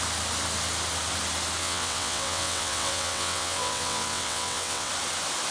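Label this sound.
rapids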